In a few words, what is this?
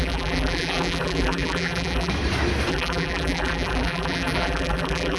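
freight train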